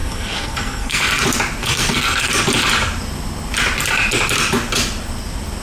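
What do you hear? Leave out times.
Typing on a computer keyboard: rapid key clicks in three bursts, with short pauses between them.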